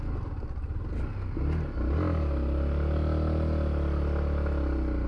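Yamaha MT-15's single-cylinder engine pulling under throttle while riding. Its note rises about one and a half seconds in, then holds steady and eases slightly.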